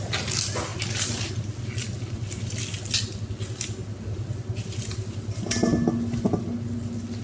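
Gloved hands squeezing and kneading wet slime: faint, irregular sticky squelches and smacks. About six seconds in, a louder knock, with a short ringing tone after it.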